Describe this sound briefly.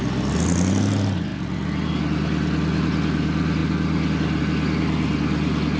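Chevy 350 small-block V8 in a Mule utility vehicle, driven hard off-road: the engine revs up and falls back again and again.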